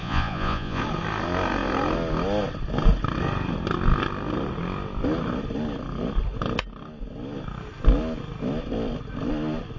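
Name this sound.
dirt bike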